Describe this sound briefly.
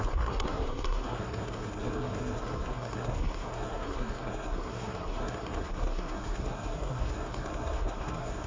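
Car engine and road noise heard from inside the cabin while driving, a steady low rumble.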